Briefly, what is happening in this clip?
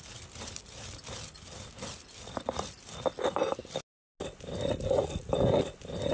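Stone roller of an ammikkal, a flat Indian grinding stone, rolled back and forth over dried red chillies and spice seeds, crushing them with a steady run of gritty clicks and scrapes of stone on stone.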